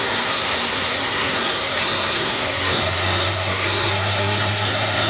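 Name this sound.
background noise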